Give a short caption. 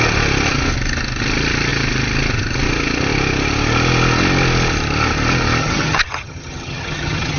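Honda Recon 250 ATV's single-cylinder four-stroke engine running steadily under way, picked up by a helmet-mounted camera.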